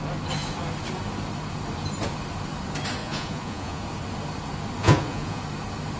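A low steady hum with a few faint clicks, then one sharp, loud thump about four and a half seconds in.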